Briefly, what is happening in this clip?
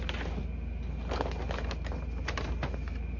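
Paper rustling and crinkling as a thin newsprint booklet is handled and its pages turned, in short irregular crackles.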